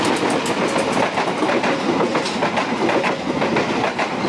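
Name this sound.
passenger train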